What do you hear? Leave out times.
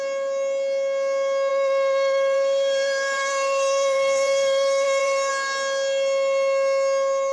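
ASC T-128 rotating outdoor warning siren sounding a steady full-alert tone at one unchanging pitch. It swells and fades over and over as the horn turns.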